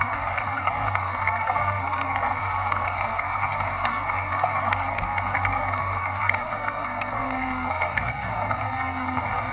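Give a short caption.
Radio-controlled model boat's propeller motors running steadily, with water splashing and lapping against its small hull, heard close up from on board.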